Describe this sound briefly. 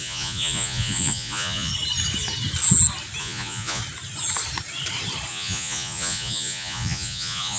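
Many birds chirping and calling from the trees over a low rumble.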